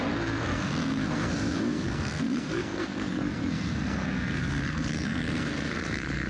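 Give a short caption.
Yamaha YFZ450R's single-cylinder four-stroke engine under race throttle.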